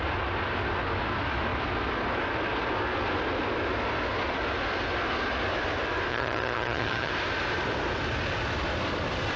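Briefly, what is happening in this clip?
Airbus A330 twin jet engines spooling up for takeoff.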